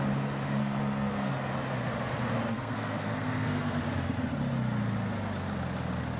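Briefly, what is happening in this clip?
Porsche 911 GT3 RS's flat-six engine running at low revs as the car drives slowly by.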